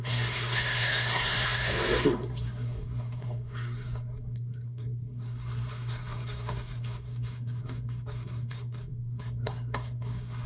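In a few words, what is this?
tap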